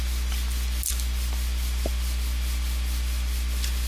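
Steady low electrical hum of the recording's background, with one short sharp click about a second in and a fainter tick a second later.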